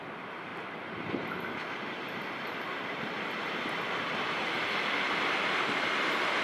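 ED2T electric multiple unit train approaching and running past, its wheel and running noise growing steadily louder, with one short knock about a second in.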